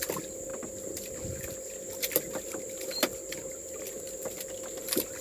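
Water lapping faintly against the hull of a small wooden outrigger fishing boat, with a few short sharp knocks and clicks scattered through it and a faint steady hum underneath.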